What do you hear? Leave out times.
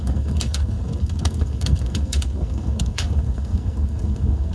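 Wood fire crackling: irregular sharp pops and snaps over a steady low rumble.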